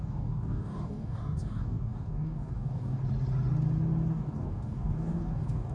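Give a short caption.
Chevrolet Camaro ZL1's supercharged V8, heard from inside the cabin, accelerating through the gears.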